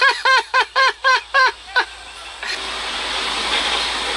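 A high-pitched burst of rhythmic laughter, about four short calls a second, stops about two seconds in. Then a steady hiss of water spraying and gushing from a broken pipe takes over.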